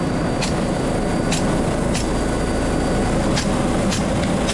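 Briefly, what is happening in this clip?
Bell 407 helicopter running in flight, a steady dense engine and rotor noise.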